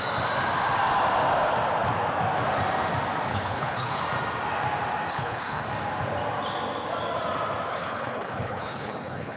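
Game sounds of indoor basketball: sneakers squeaking on the court and players calling out, in a hall with an echo. A sudden loud shout comes near the end.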